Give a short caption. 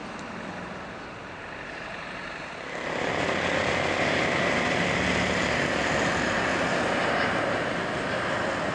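Jet airliner noise on landing: a steady rushing sound from a Boeing 737 on its landing roll.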